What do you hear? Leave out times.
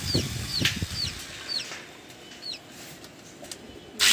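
Electric cutter machine cutting wire mesh: a high motor whine that sags under load and picks up again.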